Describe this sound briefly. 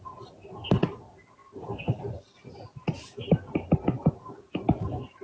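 Stylus tapping and scratching on a tablet screen during handwriting.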